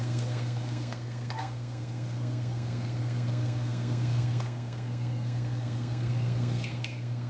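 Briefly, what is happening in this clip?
A metal spoon stirring and scraping in a wok of sardines simmering in tomato sauce, with scattered clicks of the spoon against the pan over the sauce's steady sizzle. A steady low hum runs under it all.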